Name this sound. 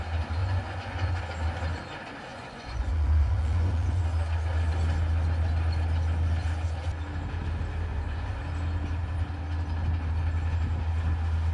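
diesel engine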